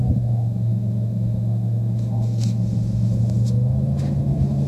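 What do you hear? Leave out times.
Jet boat engines running at a steady low drone that holds one pitch, with a few faint clicks.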